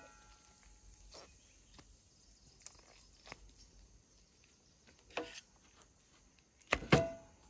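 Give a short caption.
Kitchenware knocked and set down during food preparation: three sharp clatters, the first and last ringing briefly, with light taps between them over a steady faint high hiss.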